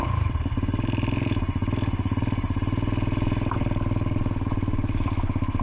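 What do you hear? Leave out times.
Motorcycle engine running on the move.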